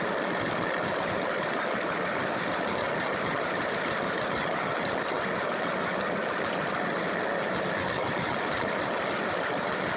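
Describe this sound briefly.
Lego 9V train motor running with its wheels rolling on plastic track, heard close up from on board the train: a steady, even whirring rattle.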